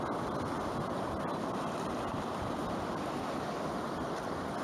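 Small surf breaking and washing up a sandy beach, a steady rushing noise.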